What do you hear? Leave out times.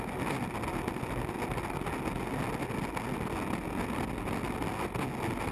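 Turbine-powered unlimited hydroplane running flat out at racing speed, heard from inside its enclosed cockpit: a loud, steady rush of engine and water noise.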